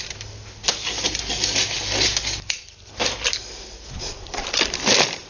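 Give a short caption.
Hands handling soil, plastic and irrigation parts, with irregular rustling and crinkling.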